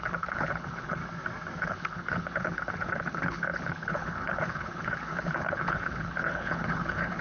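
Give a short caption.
Bicycle riding over cobblestones: a constant rattle of quick clicks and knocks from the bike and its mount, over a steady rolling hiss.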